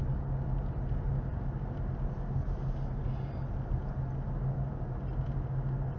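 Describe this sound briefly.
Steady road and engine noise of a car, heard from inside the cabin while driving.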